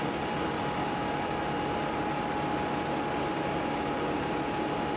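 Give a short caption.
Fire engine's diesel engine running steadily.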